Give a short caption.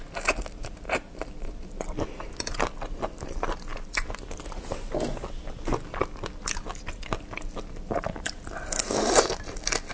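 Close-miked crunching and chewing of whole raw shrimp, shells included: a dense run of crisp cracks and crackles.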